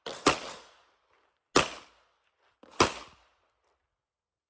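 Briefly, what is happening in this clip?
A handgun fired repeatedly on a pistol range: more than a dozen single shots at an irregular pace, some in quick pairs, each with a short echo.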